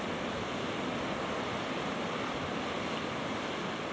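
Sea surf breaking and washing over black volcanic rocks: a steady rush of white water.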